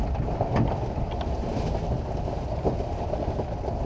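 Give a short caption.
Pickup truck driving over gravel, heard from its open bed: a steady rumble of tyres and engine with wind buffeting the microphone, and a few short knocks and rattles from the bed.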